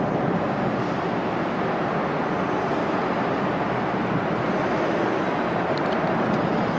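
Airbus A330-300 with Pratt & Whitney PW4168A turbofans climbing away after takeoff: a steady, even jet rumble from the departing airliner.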